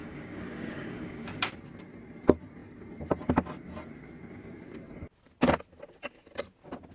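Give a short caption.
Metal parts of a vintage Triumph balance scale clicking and knocking against each other and the wooden workbench as it is taken apart by hand.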